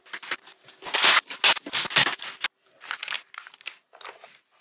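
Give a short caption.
Hands working on a tabletop, with irregular scraping, rubbing and clattering as a desk is wiped and small plastic pots of nail glitter in acrylic drawers are moved about.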